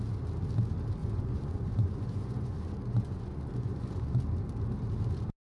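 Rain with a steady low rumble under it and a soft thump about once a second, cutting off abruptly near the end.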